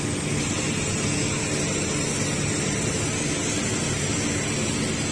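Compressed natural gas hissing out steadily through a drain hose into a steel drum as a CNG tube trailer is drained; the gas comes out cold enough to frost the drum.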